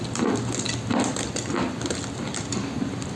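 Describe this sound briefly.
Close-up biting and chewing of a dry, crumbly cookie of pressed Cambrian clay: scattered crunches and mouth sounds.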